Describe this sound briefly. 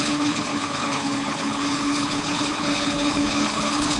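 Claas Jaguar forage harvester running under load as it chops standing maize, a steady mechanical drone with two steady low tones, mixed with the John Deere tractor driving alongside with the silage trailer.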